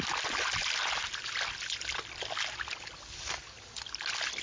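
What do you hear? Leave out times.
Shallow muddy water splashing and sloshing in irregular bursts, from hands groping through the mud and catfish struggling in the water.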